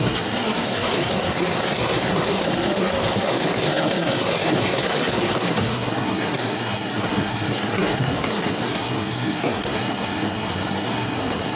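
Usha sewing machine stitching a seam, a fast, even run of needle strokes that stops about five and a half seconds in. A few sharp, separate clicks and knocks follow.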